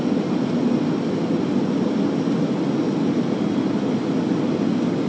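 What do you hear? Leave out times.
Steady engine and airflow noise inside the cabin of a regional airliner climbing after take-off, with a constant low hum beneath it.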